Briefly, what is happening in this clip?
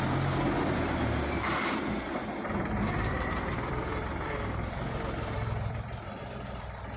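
Mahindra 265 DI tractor's three-cylinder diesel engine running while working its front loader.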